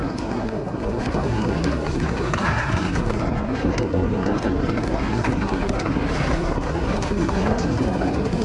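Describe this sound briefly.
Specialized Turbo Levo electric mountain bike riding over a rocky trail: tyres crunching and the bike clattering over rock, with wind on the microphone.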